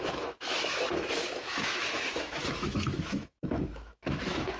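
A heavy UPS unit in a plastic bag being worked out of its cardboard box: cardboard scraping and plastic wrapping rustling, broken by a few abrupt short gaps.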